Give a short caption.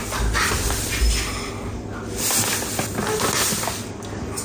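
Idli rava and urad dal being scooped out by the cup and poured: a soft hiss and patter of dry grains.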